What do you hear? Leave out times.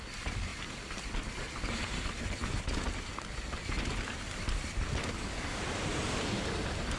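Mountain bike ridden down a dirt trail: a continuous rush of tyre and wind noise with heavy low buffeting, and the bike rattling and knocking over bumps and roots throughout.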